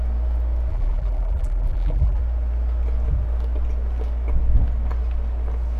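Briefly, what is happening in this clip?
A person bites into a piece of avocado and arugula toast and chews it, heard close on a lapel microphone. Small crunches from the toasted bread come at irregular moments.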